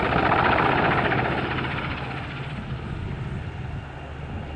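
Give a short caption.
NH90 helicopter flying away after take-off.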